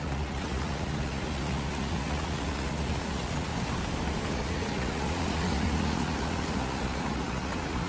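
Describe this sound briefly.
Steady heavy rain falling on the street.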